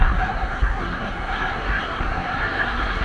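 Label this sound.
skiing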